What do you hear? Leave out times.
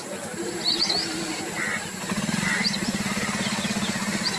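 Many wild birds calling over each other.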